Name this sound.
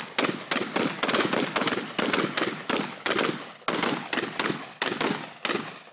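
gunfire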